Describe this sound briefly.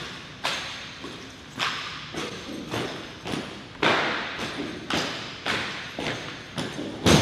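Silent rifle drill by a ceremonial drill team. Hands slap on bayonet-fixed rifles, and rifle butts and boots knock on a hard floor.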